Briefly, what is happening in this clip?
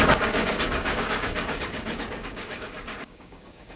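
A railroad train running.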